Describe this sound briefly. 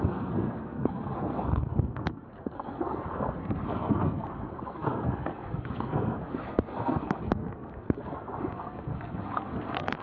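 Gale-force wind rushing over a waterproof camera worn by a sea kayaker, with water splashing around the kayak. Frequent sharp knocks and splashes come through the rush.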